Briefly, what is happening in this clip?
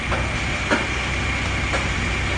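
A steady low machine drone, like an engine idling.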